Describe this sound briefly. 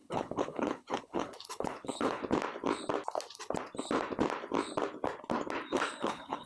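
Close-up crunching and chewing of dry clay chunks.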